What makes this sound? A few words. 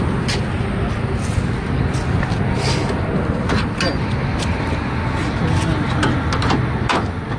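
engine lid latch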